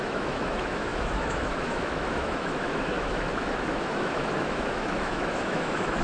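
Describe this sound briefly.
Shallow, stony river flowing with a steady rush. Scattered sharp knocks and splashes.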